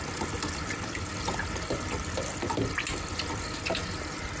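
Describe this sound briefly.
Water trickling and bubbling in a small turtle tank from its filter.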